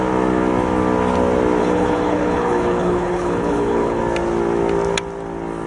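E57 electromechanical civil-defence siren sounding a steady, many-pitched tone. The level drops abruptly about five seconds in.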